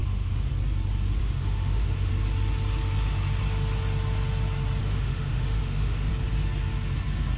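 Turbocharged 408 cubic-inch stroker V8 idling in a Chevy Colorado: a loud, deep, steady idle with a slightly uneven beat. A faint steady whine rides over it for several seconds from about one and a half seconds in.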